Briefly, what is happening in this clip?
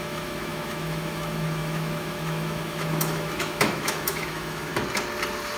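HP multifunction printer running a copy job.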